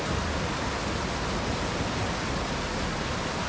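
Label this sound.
river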